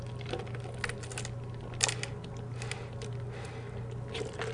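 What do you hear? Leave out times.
Soft swallowing gulps and small wet mouth clicks of someone drinking soda through a straw, a few scattered clicks over a faint steady hum.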